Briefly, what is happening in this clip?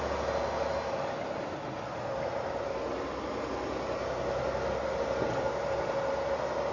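Steady engine and road noise inside a semi truck's cab while driving slowly on city streets, with a faint constant hum.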